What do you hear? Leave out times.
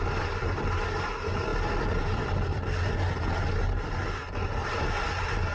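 Motorcycle engine running at a steady cruise on the open road, with wind rush on the microphone and tyre noise.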